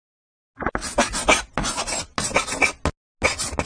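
Chalk writing on a blackboard: quick scratchy strokes with a few sharp taps, starting about a second in.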